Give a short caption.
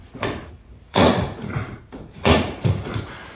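Hand Phillips screwdriver driving a small screw into a metal light-fixture mounting bracket in a ceiling electrical box: a run of irregular clicks and taps.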